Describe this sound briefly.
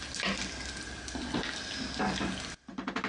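Wooden spoon stirring a thick, boiling chicken and potato soup in an enameled cast-iron Dutch oven, scraping with occasional knocks against the pot.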